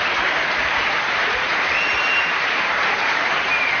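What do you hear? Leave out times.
Large audience applauding steadily in a hall.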